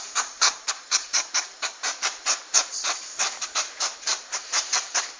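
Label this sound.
porcupine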